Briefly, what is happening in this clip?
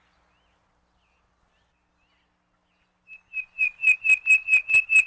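Animal calls.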